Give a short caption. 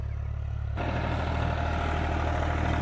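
Diesel tractor engine running steadily while pulling a disc harrow through a field.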